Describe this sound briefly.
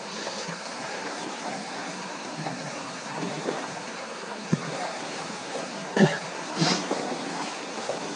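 Fast, shallow river rushing over riffles: a steady, even wash of running water.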